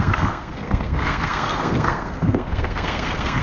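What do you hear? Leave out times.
Völkl skis scraping and hissing over packed snow in a run of linked turns.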